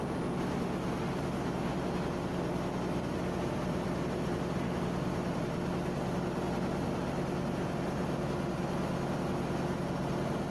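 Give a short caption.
Steady drone of a ship's engine-room machinery running: an even low hum under a wide hiss.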